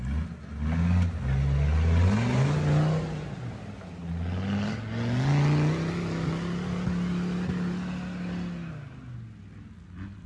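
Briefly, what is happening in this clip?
Land Rover Discovery Td5's five-cylinder turbodiesel revved hard through a mud bog. It starts faint.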